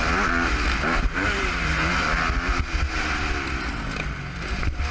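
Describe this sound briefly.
Motocross bike engine heard from a camera mounted on the bike, revving up and down over and over as the rider accelerates and backs off over the track, with frequent sharp knocks.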